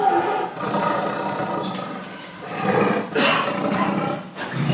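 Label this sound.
tiger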